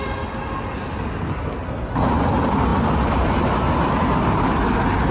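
City street traffic. It is quiet at first with a faint steady whine, then a little over two seconds in it turns into a louder, steady wash of cars passing.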